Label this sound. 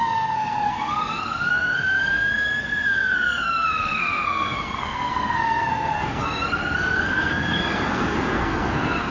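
siren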